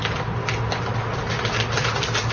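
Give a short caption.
Plastic snack packaging crinkling and crackling as it is handled and opened.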